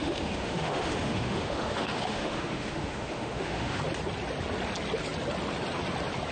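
Shallow stream running over river rocks: a steady rush and trickle of water, with a few faint knocks.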